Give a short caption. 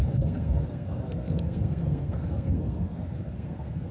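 Thunder.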